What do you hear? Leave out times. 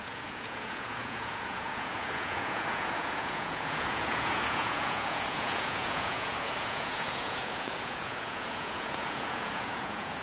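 Rainy street ambience.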